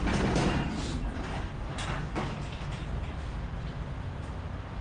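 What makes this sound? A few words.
pallet jack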